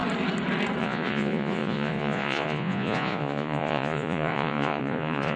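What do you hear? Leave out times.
F-15 fighter jet's twin engines in flight, heard as steady jet noise.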